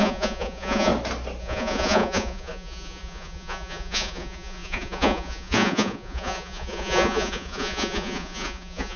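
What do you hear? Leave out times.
Wooden blocks and a thin baltic birch plywood strip being handled and bent around a round plywood form: a run of light wooden knocks and rubbing.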